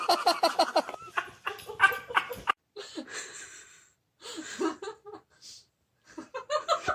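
People laughing: a hearty laugh in quick rhythmic pulses that fades out under a second in, then quieter snickers and giggles in short bursts, with a single sharp click near the end.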